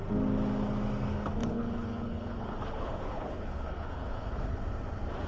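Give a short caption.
Honda 400X parallel-twin motorcycle under way, a steady run of engine and road noise.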